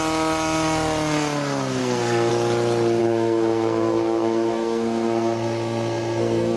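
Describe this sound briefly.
Portable fire pump's petrol engine running hard at high revs as it draws water from the tank.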